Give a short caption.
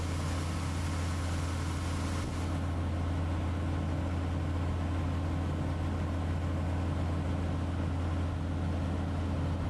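Claas Mega combine harvester's diesel engine running steadily as it unloads shelled corn into a trailer: a loud, deep, even drone.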